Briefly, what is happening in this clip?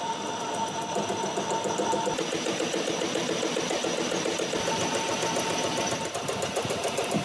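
Metal lathe running with a wrench workpiece spinning in its chuck: a fast, even mechanical rattle with a steady whine.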